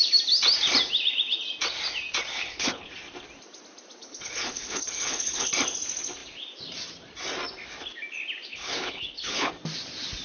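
Birds chirping, with a falling run of chirps near the start and a fast high trill about halfway through, over a series of short scrapes from a small trowel digging into damp sand.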